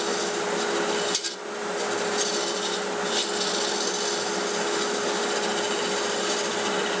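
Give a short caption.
Wood lathe spinning a hard oak blank while a turning tool cuts it down to diameter: a steady scraping hiss of the tool on the wood over the lathe's hum.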